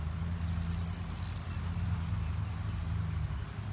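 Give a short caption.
Outdoor ambience.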